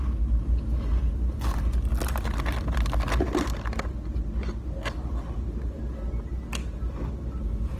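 Clear plastic snack bag crinkling and rustling as it is handled, densest about one and a half to three and a half seconds in with one sharp tap among it. A few light knocks follow.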